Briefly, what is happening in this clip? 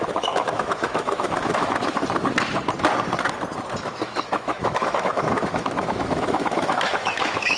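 Skateboard wheels rolling on a sidewalk of paving slabs: a steady rumbling noise with rapid clicks as the wheels cross the slab joints, and sharp knocks of the board on the ground.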